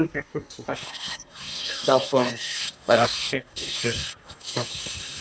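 Rubbing, scratchy noise from a wired earphone's inline microphone being handled close to the mouth. It sets in as a steady hiss about half a second in and cuts off shortly before the end, with a few short bits of a man's voice heard over it.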